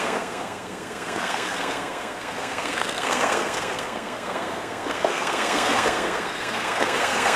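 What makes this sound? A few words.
waves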